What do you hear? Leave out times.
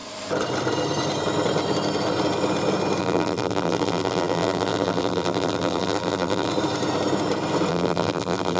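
Abrasive sanding, a steady rubbing that changes character abruptly several times.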